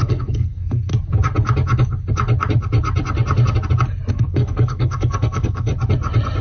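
A coin scraping the coating off a scratch-off lottery ticket in quick, repeated strokes, with a few brief pauses between bursts of scratching.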